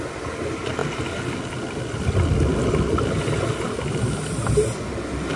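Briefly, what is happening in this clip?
Underwater sound of scuba divers breathing through regulators.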